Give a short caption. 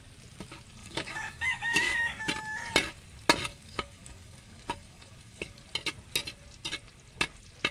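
Metal ladle scraping and knocking against a large aluminium wok as chopped garlic and onion fry.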